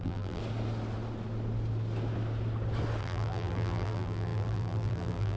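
Waves washing and splashing against the rocks of a jetty, with wind on the microphone, over a steady low hum.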